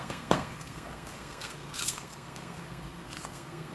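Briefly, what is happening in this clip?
A sheet of paper being folded and creased by hand: faint crinkling and scattered sharp ticks.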